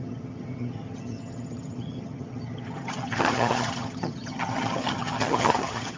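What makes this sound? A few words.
fish splashing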